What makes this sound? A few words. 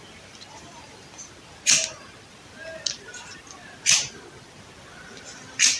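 lighter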